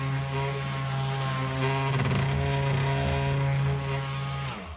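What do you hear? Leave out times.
Electric sander running on a wooden board with a steady hum.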